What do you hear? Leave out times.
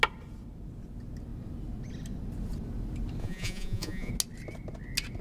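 Small birds chirping in short calls, with many irregular sharp clicks and light taps throughout.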